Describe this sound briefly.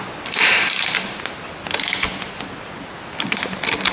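Hand socket ratchet clicking in several short runs as a bolt at the timing belt tensioner is turned, with scattered metal clinks and taps of the parts being handled between the runs.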